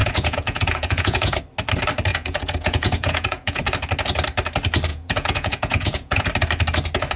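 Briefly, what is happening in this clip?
iMAGiC G-Keyboard II Echo plunger keyboard being typed on fast and continuously.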